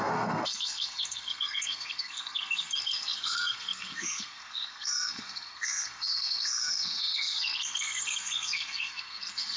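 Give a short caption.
Several small songbirds chirping and singing, with short high calls and trills overlapping.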